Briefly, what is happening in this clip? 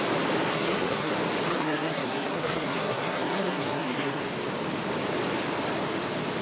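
Steady rushing of a passenger ferry's churning wake and the wind over the stern rail, with the boat's engines running beneath.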